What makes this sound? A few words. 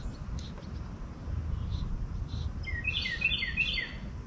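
bird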